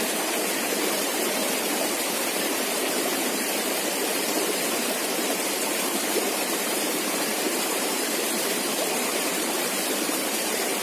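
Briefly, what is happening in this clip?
Small ditch stream of shallow water running steadily over rocks, a continuous babbling rush.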